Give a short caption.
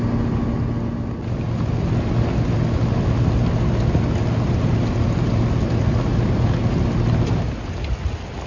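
1990 York Stellar air conditioner running: its three-phase reciprocating compressor hums loudly and steadily along with the condenser fan, with rain falling on the unit.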